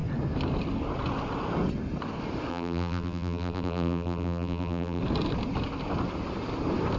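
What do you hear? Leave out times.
Mountain bike tyres rolling fast over a dry dirt and gravel trail, heard as a steady rumble mixed with wind buffeting the microphone, with a few sharp knocks along the way.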